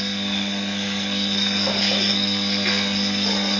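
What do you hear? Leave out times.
Steady electrical hum.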